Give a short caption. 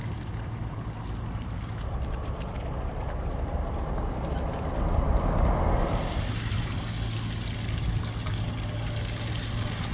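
A passing canal passenger ship's engine running as a steady low drone.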